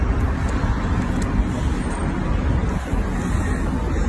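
Steady low rumble of road traffic noise.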